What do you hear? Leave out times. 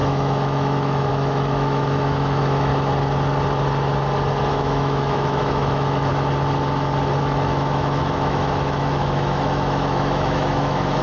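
Slick 540 aerobatic aircraft's six-cylinder Lycoming engine and propeller heard from inside the cockpit, running steadily at high power.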